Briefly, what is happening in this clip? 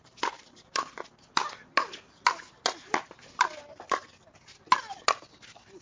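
Pickleball rally.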